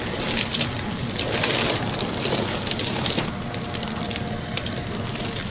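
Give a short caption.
Massage: hands rubbing and kneading over skin and clothing, with uneven rustling and crinkling swells and a few small clicks.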